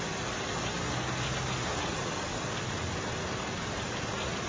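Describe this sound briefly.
Street traffic with car engines idling, a steady rumble.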